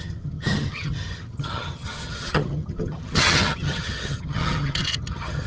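An angler breathing hard and panting while fighting a hooked tuna on a bent rod, with irregular rushes of noise on the microphone, loudest about halfway through.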